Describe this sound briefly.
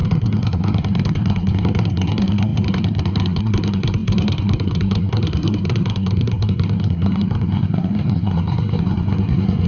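A 2023 Indian Scout Bobber's V-twin engine idling steadily in neutral through its stock exhaust, with no revving.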